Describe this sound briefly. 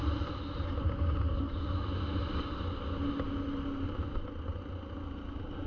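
Dirt bike engine running under way on a trail ride, its pitch and loudness rising and easing as the throttle changes, with wind rumbling on the microphone.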